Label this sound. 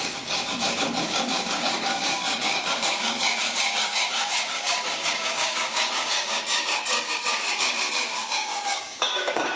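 handsaw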